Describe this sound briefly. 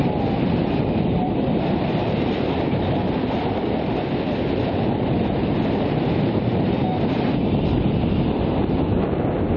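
Wind noise from the airflow of paraglider flight on a GoPro microphone in an open housing.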